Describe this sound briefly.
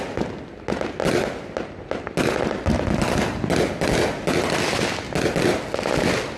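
Fireworks and firecrackers going off all around: a steady run of sharp bangs and pops.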